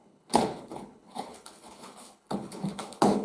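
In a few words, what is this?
cardboard box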